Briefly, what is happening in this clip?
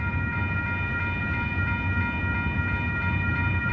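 Approaching diesel freight locomotive's multi-chime air horn held in one long, steady chord over the low rumble of the train.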